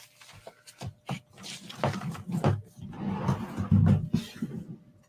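Scattered small clicks and knocks from handling things on a desk, with a stretch of rubbing or rustling between about three and four and a half seconds in and a sharper knock about four seconds in.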